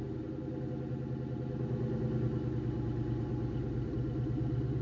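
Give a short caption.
2000 Ford Mustang GT's 4.6-litre two-valve V8 starting through a BBK off-road X-pipe and stock mufflers, catching after a brief crank and settling into a steady idle.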